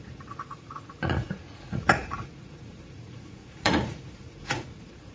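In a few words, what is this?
dishes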